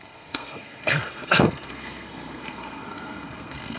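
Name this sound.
bicycle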